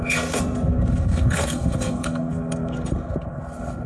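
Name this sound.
engine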